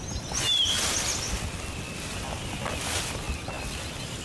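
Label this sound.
animal call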